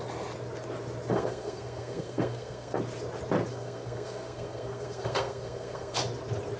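Steady hum of running aquarium equipment with faint water movement, broken by about six short, sharp clicks or knocks, most of them in the middle of the stretch.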